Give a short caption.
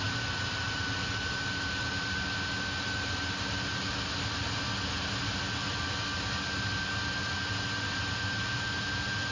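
A machine engine running steadily at constant speed, with a high whine above it that rises slowly in pitch.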